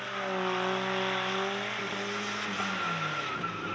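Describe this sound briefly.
Motor vehicle engine running under steady load.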